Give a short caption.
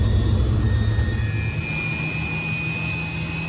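Twin Turbomeca Marboré turbojets of a Morane-Saulnier MS.760 Paris, heard from inside the cockpit: a steady high whine over a heavy low rumble.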